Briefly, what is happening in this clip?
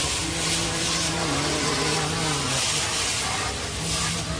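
Pressure-washer jet spraying water against the underside of a car raised on a lift, a steady hiss of spray.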